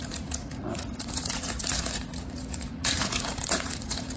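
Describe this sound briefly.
Foil trading-card pack wrapper crinkling and tearing as it is ripped open by hand.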